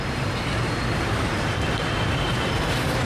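Steady background noise with no speech: an even hiss spread across the whole range, with a faint low hum underneath.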